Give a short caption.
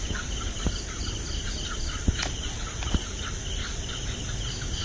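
Night insects such as crickets chirping: a steady high-pitched trill with rapid pulsing chirps beneath it. A low rumble and a few faint clicks sit underneath.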